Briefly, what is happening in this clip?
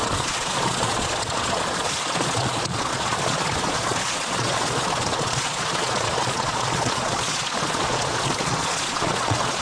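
Water flowing steadily, a constant rushing and trickling that holds at the same level throughout.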